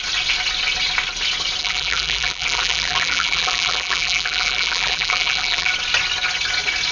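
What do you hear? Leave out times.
Flour-coated chicken hearts deep-frying in hot oil.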